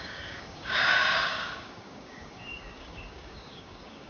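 A single breathy exhale about a second in, lasting under a second, over quiet forest ambience, followed by a few faint, short high chirps.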